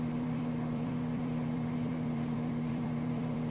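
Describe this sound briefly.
Microwave oven running: a steady low hum that does not change.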